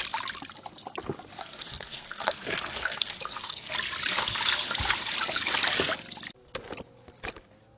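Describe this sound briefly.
A stream of water pouring and splashing onto fish in a metal basin as hands rub and rinse them.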